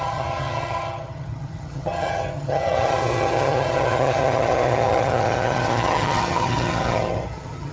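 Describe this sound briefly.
Freight locomotive's multi-chime air horn sounding long blasts for a grade crossing.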